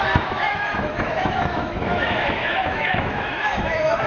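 Dull thuds of fighters' feet and strikes on an MMA ring canvas, the loudest about a third of a second in, under several voices calling out in a hall.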